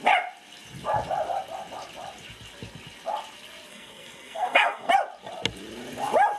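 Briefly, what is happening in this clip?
A dog barking.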